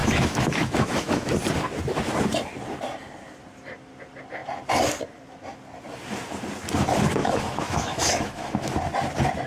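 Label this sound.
dog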